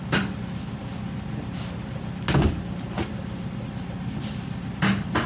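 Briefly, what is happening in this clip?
Plastic soap loaf mold in a wire frame tapped down on a stainless steel worktable to settle the freshly poured soap batter.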